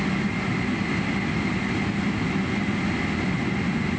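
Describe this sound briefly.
Cabin noise of a Boeing 777-300ER taxiing, heard from a window seat over the wing: its GE90-115B engines running near idle give a steady high whine over a low rumble.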